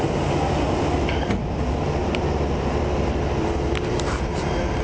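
PATH PA-5 subway train pulling out of the station: a steady, loud low rumble of motors and wheels with a few sharp clicks, and a faint motor tone rising slowly near the end as it gathers speed.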